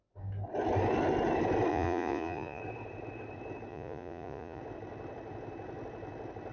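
Usha Janome Allure DLX electric sewing machine running, stitching a darn over a tear in cloth. It starts about half a second in, is louder for the first two seconds or so, then settles into a steady, quieter run with a steady high motor whine.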